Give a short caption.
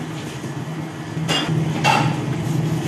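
A steady low machine hum with a few scattered knocks and clinks on a stainless steel worktable.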